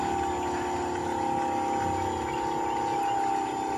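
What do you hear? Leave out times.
Bosch inverter heat pump's variable-speed compressor running in defrost with the outdoor fan stopped: a steady hum whose pitch and loudness slowly ease down as the compressor ramps back down.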